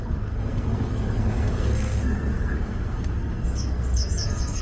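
Steady low rumble of distant traffic. Near the end a small songbird sings a quick run of about six repeated high notes.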